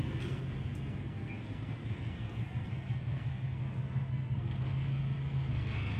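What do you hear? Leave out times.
Steady low drone of a motor vehicle engine running close by, shifting slightly in pitch, over general street noise.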